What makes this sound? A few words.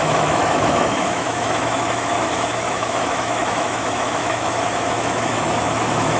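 blender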